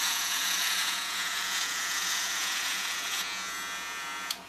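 Electric razor buzzing while pressed into a full beard to shave it off, its steady hum turning rough and hissy as it cuts through the hair. It runs free for about a second, then is switched off with a click near the end.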